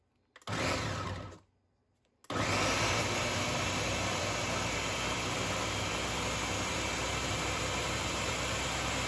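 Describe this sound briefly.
Ninja countertop blender chopping and blending chunks of fruit.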